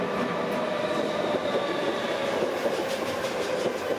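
Electric multiple-unit passenger train running slowly past along the platform: a steady whine over wheel-on-rail rumble, with a quick run of clicks from the wheels over rail joints about three seconds in.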